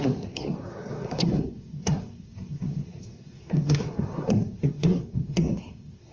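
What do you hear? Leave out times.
Metal spring hose clamps being fitted with pliers onto a washing machine's drain-pump hose: rustling and clattering of hands and tool against hoses and plastic, with several sharp clicks.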